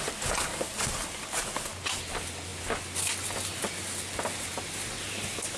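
A hiker's footsteps on a trail: uneven crunching and scuffing footfalls, about two a second at first and sparser later.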